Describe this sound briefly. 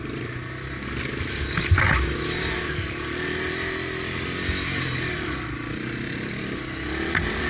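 Small dual-sport motorcycle engine running while being ridden over a rough dirt trail.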